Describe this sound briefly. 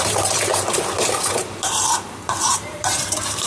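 Metal spoon stirring a thick yogurt and mustard marinade in a stainless steel bowl: a rapid, continuous run of scraping clicks against the bowl.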